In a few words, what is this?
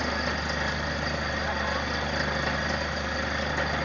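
drilling rig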